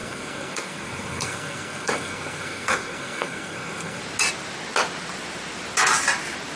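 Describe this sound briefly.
Metal spatula clacking against a steel wok as water spinach is stir-fried, about ten sharp, irregular knocks.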